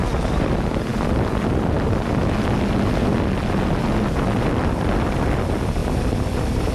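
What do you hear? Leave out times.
Quadcopter drone propellers running steadily, heard through the drone's own camera microphone: a constant hum with a faint tone that wavers slightly in pitch, mixed with wind rushing over the microphone.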